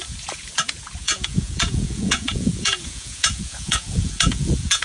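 A run of sharp, evenly spaced clicks, about two a second, over a low rumble.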